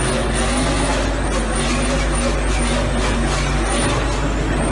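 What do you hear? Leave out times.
Car doing a burnout: the engine runs steadily at high revs while the spinning rear tyres hiss and give short high squeals on the asphalt.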